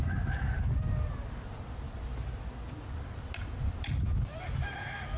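A hoe blade chopping and scraping through loose soil, drawing earth over seed potatoes in a furrow, with two sharp clicks in the second half. An animal calls in the background near the start and again near the end.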